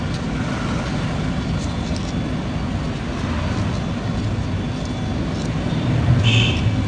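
Steady low background rumble, with a brief higher-pitched sound about six seconds in.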